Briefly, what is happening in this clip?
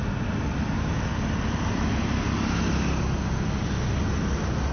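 Road traffic: motorbikes and other vehicles passing one after another over a steady low rumble.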